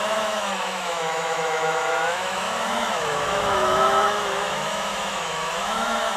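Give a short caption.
FPV quadcopter's motors and propellers whining in flight, the pitch rising and falling with every throttle change.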